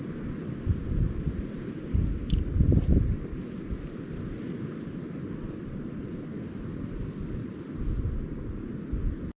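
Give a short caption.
Wind buffeting the microphone in gusts, a low rumble that swells and eases.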